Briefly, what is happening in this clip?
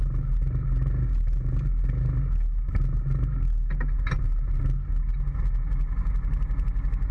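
2013 Honda Foreman ATV's single-cylinder engine running steadily while under way, heard close up from the front rack, with scattered clicks and rattles over it.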